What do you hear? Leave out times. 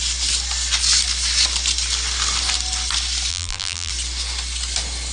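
Cardboard trading-card box being handled and opened: rustling and scraping of the box and its lid sliding off, with scattered light clicks and taps.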